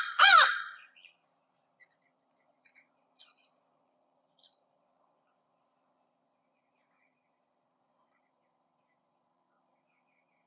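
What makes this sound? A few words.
crow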